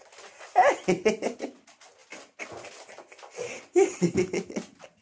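A man laughing and letting out short vocal exclamations, with a rising whoop about a second in and another outburst around four seconds in.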